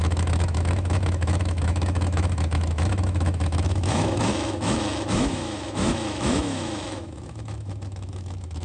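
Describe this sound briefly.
V8 drag-car engine running.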